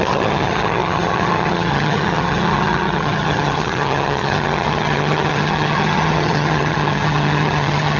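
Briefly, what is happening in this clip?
Carraro 3800 HST compact tractor's diesel engine running steadily while it pulls a subsoiler through garden soil.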